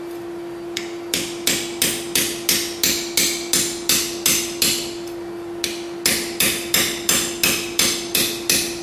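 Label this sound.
power hammer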